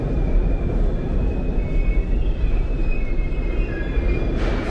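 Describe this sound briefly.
New York City subway train running, a steady rumble and rattle of wheels on track.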